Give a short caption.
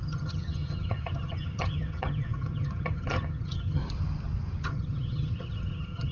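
Scattered clicks and light taps of wire connectors and a hand tool being handled at the wiring of a heat pump's outdoor unit, over a steady low hum.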